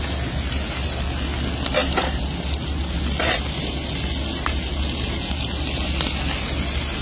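Food sizzling over an open wood fire, a steady hiss broken by a few sharp clicks.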